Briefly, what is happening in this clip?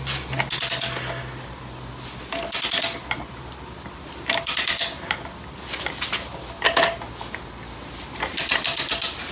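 Ratchet head of a 1/2-inch-drive click torque wrench being worked back and forth.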